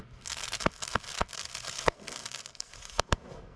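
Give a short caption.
Consumer fireworks going off on the ground: about seven sharp bangs.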